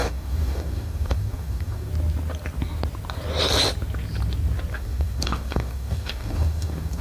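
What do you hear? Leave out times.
Close-up mouth sounds of eating soft dragon fruit ice cream with fruit chunks.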